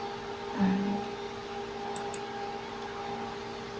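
Two quick computer mouse clicks in close succession about two seconds in, over a steady electrical hum.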